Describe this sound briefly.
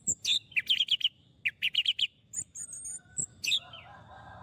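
Orange-headed thrush (anis merah) singing.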